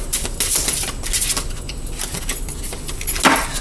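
Tarot cards being shuffled and handled: a run of quick, light card flicks and clicks, dense at first and thinning out, with one louder click a little before the end.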